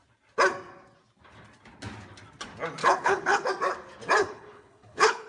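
Dog barking: one sharp bark about half a second in, a quick run of barks around two and a half to three and a half seconds in, then two more single barks near the end.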